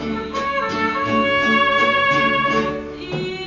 neoscenes: Garrisons memorial mariachi band
CO, USA, 21 January 2012